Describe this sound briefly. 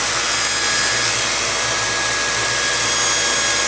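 Automatic circular-saw notching machine running with a steady whir as the blade cuts slots into a wooden workpiece.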